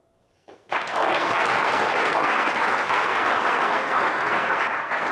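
Audience applauding, starting about a second in after a moment of quiet and tapering slightly near the end.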